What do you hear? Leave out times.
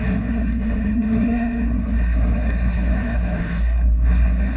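Spec Miata race car's four-cylinder engine heard from inside the cockpit, running hard at high revs, its pitch climbing and dropping several times as it is driven on and off the throttle.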